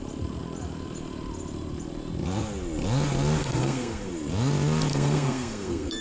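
Light truck's diesel engine running at idle, revved twice in quick succession, each rev rising and falling. A few short clicks and a brief high chime near the end.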